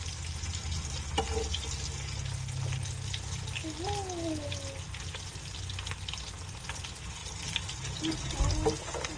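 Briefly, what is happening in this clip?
Hot cooking oil sizzling and crackling steadily as pieces of meat deep-fry in a pan.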